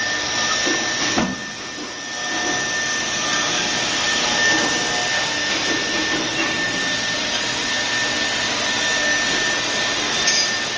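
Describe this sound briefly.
5-axis CNC router's HSD spindle running at a steady high whine while its cutter carves a 3D head, with a continuous hiss of cutting.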